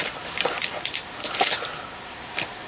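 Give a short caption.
Irregular light clicks and taps of small craft items being handled and moved about on a table, some coming in quick little clusters.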